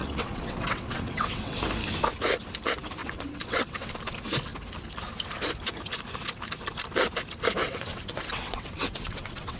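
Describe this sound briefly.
Eating spicy noodle soup from a metal bowl.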